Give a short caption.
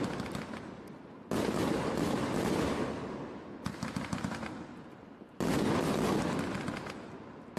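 A 188-shot 'Black Mamba' fireworks cake firing in rapid volleys of shots and bursts.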